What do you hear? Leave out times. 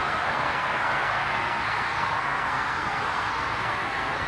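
Diesel-electric locomotive engine working hard under power.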